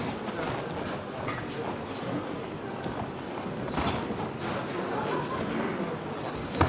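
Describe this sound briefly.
Boxing-match ambience.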